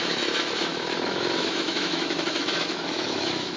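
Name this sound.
block press vibrator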